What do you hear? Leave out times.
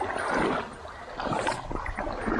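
Legs wading through shallow creek water.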